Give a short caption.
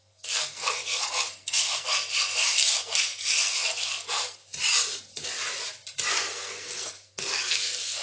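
Wooden spoon stirring dry granulated sugar in a nonstick frying pan: a gritty scraping and rasping in quick repeated strokes.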